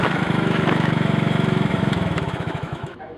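Small Honda motor scooter engine running as the scooter rides up, with a fast, even firing beat that slows in its last second before the sound stops suddenly about three seconds in.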